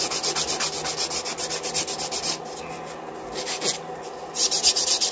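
A hand nail file rubbing back and forth over an acrylic nail to smooth its shape, in rapid even strokes with brief pauses about two and a half and three and a half seconds in.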